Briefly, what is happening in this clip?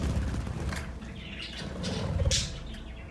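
Budgerigars bathing in a hand-held bowl of water.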